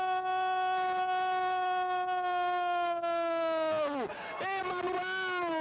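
A Portuguese-language football commentator's long drawn-out goal cry, "Gooool", held on one steady note for about four seconds before falling away. Shorter shouted calls follow it.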